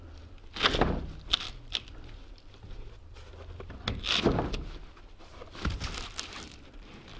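OSB boards being handled against a wooden shack wall, scraping and knocking in a few separate bursts over a low rumble.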